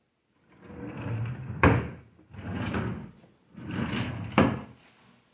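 Wooden drawers of a sideboard sliding in their runners three times, two of the slides ending in a sharp knock as the drawer hits its stop. A couple of light clicks come near the end.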